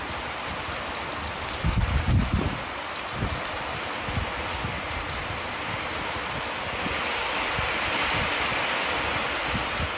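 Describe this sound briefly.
Heavy monsoon rain pouring onto a flooded concrete rooftop.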